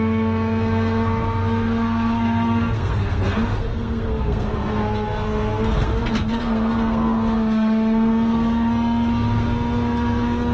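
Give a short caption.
Mazda RX-8's 13B Renesis rotary engine running hard through a long-tube exhaust with a Borla muffler.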